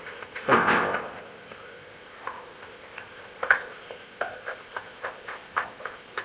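Small irregular clicks and scrapes of wires and a screwdriver being worked at the terminal strip inside a plastic submersible-pump starter box, with a louder rustling scrape about half a second in.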